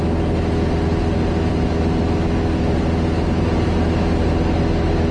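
Cessna 172's piston engine and propeller running steadily in flight, heard inside the cabin as an even, unchanging drone.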